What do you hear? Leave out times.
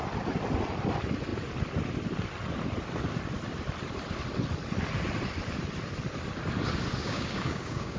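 Ocean surf breaking and washing up the shore in a continuous rush.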